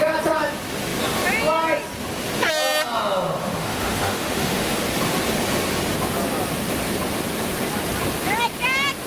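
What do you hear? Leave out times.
Steady rush of pumped water jetting up a FlowRider barrel-wave machine's ride surface.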